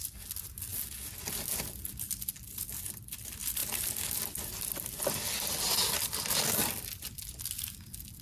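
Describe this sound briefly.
A knot of three or four tangled necklaces (metal chains, beads and cords) being picked apart by hand: soft, irregular rattling and rustling of the chains and beads.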